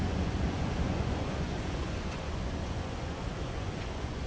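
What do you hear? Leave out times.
Jet airliner's engines making a low rumble that fades as the plane moves away down the runway.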